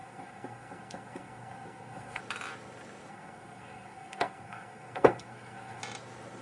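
Scattered light taps and clicks of small tools and swabs being handled on a workbench, the sharpest about five seconds in, over a faint steady hum.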